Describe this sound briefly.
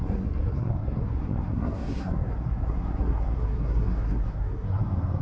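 Honda Rebel 1100's parallel-twin engine running at a steady cruise, with wind and road noise over the camera microphone.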